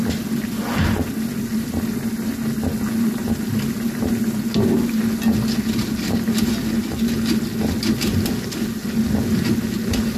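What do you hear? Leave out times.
Broth simmering and bubbling in a nonstick frying pan under a layer of dry pancit canton noodles, with a steady low hum beneath.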